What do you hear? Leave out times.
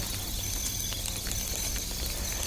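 Outdoor riverbank ambience: insects chirring in steady high tones that break off and resume, over a low steady rumble.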